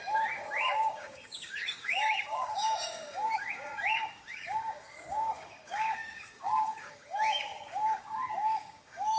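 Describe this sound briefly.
Aviary birds calling.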